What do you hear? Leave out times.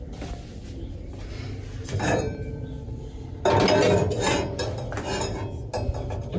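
Kitchen work at a gas stove: an enamel pot and a metal griddle clank and knock several times.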